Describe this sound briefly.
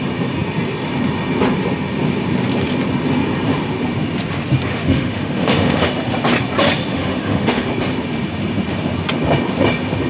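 Passenger train coaches running at speed: a steady rumble of steel wheels on the track, heard from alongside the moving coach, with clickety-clack over rail joints.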